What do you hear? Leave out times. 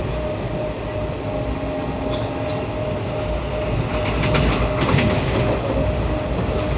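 Passenger train running at speed, heard from inside a coach: a steady rumble of wheels on the rails.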